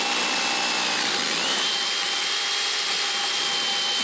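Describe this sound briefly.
DeWalt 20V MAX XR cordless rotary hammer driving a 7/8-inch masonry bit into brick, hammering continuously under load with a high motor whine.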